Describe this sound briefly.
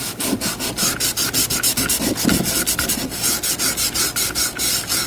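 Paper towel rubbing wet raw umber oil paint off an oil-primed masonite panel.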